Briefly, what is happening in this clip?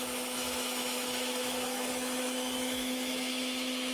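Countertop blender motor running steadily, emulsifying a citrus vinaigrette of lemon juice, orange juice and apple cider vinegar as olive oil is drizzled in through the lid.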